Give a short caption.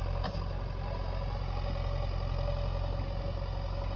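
Heavy diesel engine idling steadily, a deep even hum with no revving.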